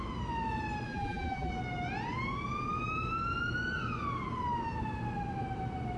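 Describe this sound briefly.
Emergency vehicle siren wailing.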